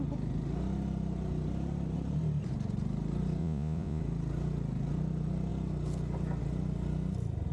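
Jettor Snake 250 motorcycle engine running under throttle, its pitch rising and falling as the rider works it over rough ground, with a couple of light knocks toward the end.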